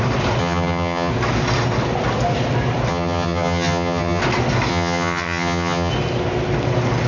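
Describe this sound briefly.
Shopping cart rolling over a store floor: a steady low rumble from its wheels, with short clatters from the cart a few times along the way.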